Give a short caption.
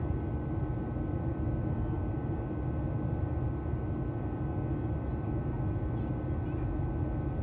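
Steady cabin drone of an airliner in flight: engine and airflow noise, a low even rush with several constant hum tones over it.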